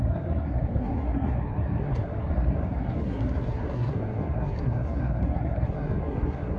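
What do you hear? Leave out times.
Boat's engine running steadily, a low drone under an even rush of noise.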